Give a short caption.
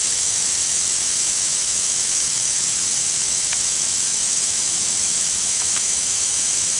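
Timber rattlesnake rattling its tail without pause, a steady high-pitched buzz: the defensive warning of a coiled, frightened snake.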